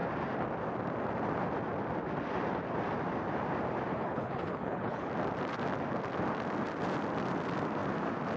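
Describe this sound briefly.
Wind rushing over the microphone of a camera carried by a skier going downhill, mixed with the hiss of skis running over packed snow.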